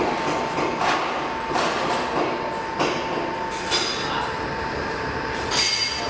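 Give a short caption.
Liquid packaging machine of the vertical form-fill-seal type running, with steady mechanical noise, repeated knocks and clicks, and a constant high whine.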